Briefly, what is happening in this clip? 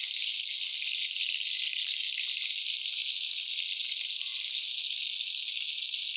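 Fish pieces frying in hot oil in a metal kadai, a steady sizzle throughout.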